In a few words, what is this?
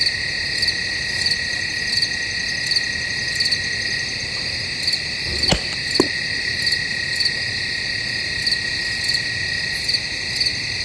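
insects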